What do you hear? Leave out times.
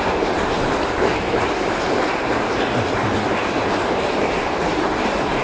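Audience applauding steadily in a reverberant church.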